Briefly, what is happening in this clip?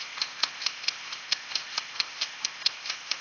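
Mechanical wind-up kitchen timer's clockwork ticking at a steady, rapid, even rate as it counts down.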